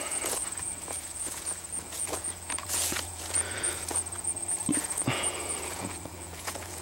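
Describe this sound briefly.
Footsteps of a person walking through a food plot of oats and leafy turnip plants, with the crop brushing against the legs in irregular steps and rustles.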